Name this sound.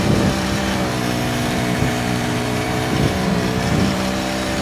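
construction machinery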